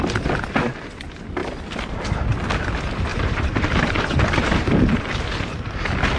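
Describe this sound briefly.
Mountain bike riding fast down a dirt woodland trail: tyres rumbling over the ground, with many knocks and rattles from the bike over bumps, and wind buffeting the microphone with a low rumble.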